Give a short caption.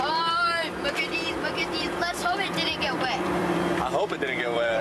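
Steady low drone of a private jet's cabin, with excited voices and exclamations over it.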